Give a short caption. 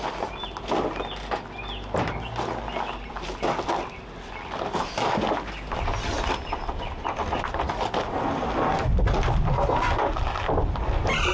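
Footsteps on gravel and irregular knocks and scrapes as a large solar panel is handled, set down on a wooden rack and slid into position.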